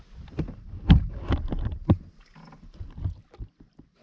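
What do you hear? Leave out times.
Irregular knocks and clunks of things being handled against a canoe.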